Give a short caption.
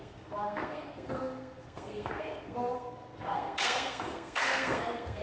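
A voice runs on and off over boot steps tapping and thudding on a wooden floor.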